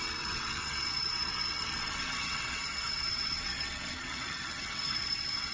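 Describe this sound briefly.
BT-150M automatic cutter grinder running through its grinding cycle.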